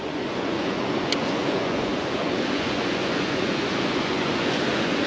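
Steady rush of flowing water, an even hiss with no break.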